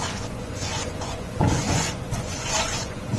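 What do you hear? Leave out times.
Spoon stirring and scraping spice powders mixed with a little water into a paste in a pan, in repeated short strokes.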